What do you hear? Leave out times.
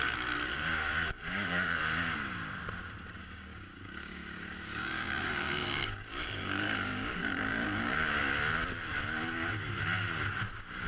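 Motocross bike engine heard from a camera on its front fender, revving up and dropping back again and again while being ridden round a dirt track.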